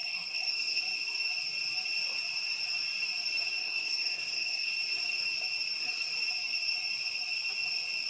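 Steady, high-pitched insect drone: one unbroken shrill tone that holds level throughout.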